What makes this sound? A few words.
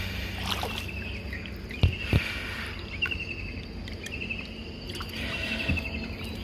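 canoe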